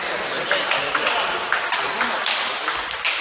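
Table tennis ball in a fast rally: about eight sharp clicks as it is hit by the rackets and bounces on the table, roughly every half second, the loudest about two seconds in.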